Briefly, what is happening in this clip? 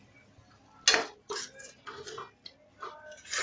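Steel spatula scraping and clinking against a cooking pan, an irregular run of knocks and scrapes as prawn curry is scooped out into a serving bowl.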